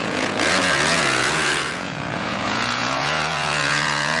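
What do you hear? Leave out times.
Four-stroke motocross bike engines revving hard and falling back again and again, the pitch rising and dropping with throttle and gear changes, with a few abrupt jumps in sound where shots change.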